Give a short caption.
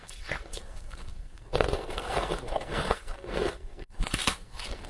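Close-miked biting and crunching of green-coloured frozen ice blocks, with dense crackling and cracking as the frozen chunks are chewed, bite after bite.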